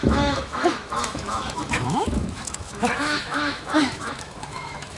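Dog whining in short, repeated pitched calls, with a couple of low thumps.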